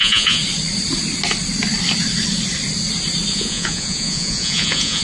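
A steady chorus of insects shrilling high in the background. Right at the start a quick run of about five short, loud chirps, and about a second and a half in a single sharp click.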